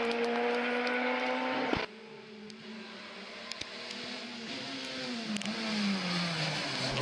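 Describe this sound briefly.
Peugeot 207 S2000 rally cars' naturally aspirated 2.0-litre four-cylinder engines at full throttle. The pitch climbs in short steps through quick upshifts.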